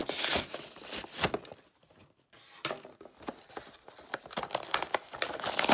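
Plastic blister packaging and paper card crinkling and rustling as an action figure's package is handled and opened, in bursts with a short pause about one and a half seconds in.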